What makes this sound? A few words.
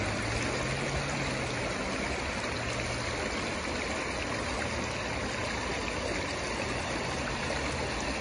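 stream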